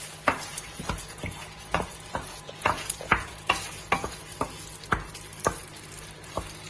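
Wooden spatula stirring thick tomato sauce in a stainless steel frying pan, knocking and scraping against the pan about twice a second.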